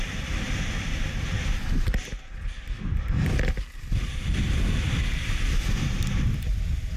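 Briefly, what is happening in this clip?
Wind buffeting the microphone over the steady hiss of skis running on groomed snow, with several sharp knocks and clatters as the skis hit and slide terrain-park rails and boxes.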